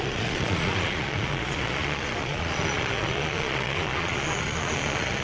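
Steady background din of a busy fruit market, an even wash of noise with no single sound standing out.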